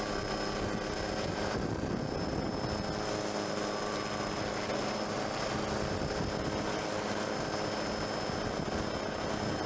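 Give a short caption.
Helicopter turbine and rotor running steadily, heard from on board, with a steady hum of several tones and a thin high whine above it.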